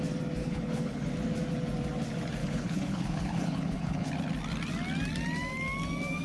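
5.7-litre V8 engine of a Boss Hoss motorcycle rumbling at low revs as the bike rides off slowly. About four and a half seconds in, a siren-like whine starts and rises in pitch, then levels off over the engine.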